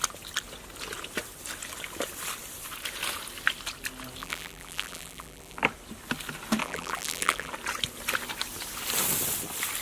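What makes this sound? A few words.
mud digging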